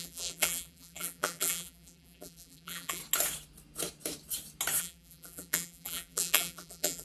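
A long stainless-steel spoon beating and scraping against a small steel bowl in quick, uneven strokes, several clinks a second. It is whipping instant coffee, sugar and a little hot water into a thick paste, the first stage of beating coffee cream by hand.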